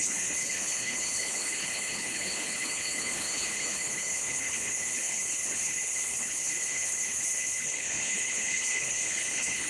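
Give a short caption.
Steady insect chorus.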